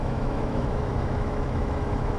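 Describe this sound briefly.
Motorcycle engine, the BMW G310 GS's single-cylinder, running steadily at road speed under a continuous rush of wind noise, heard from the rider's seat.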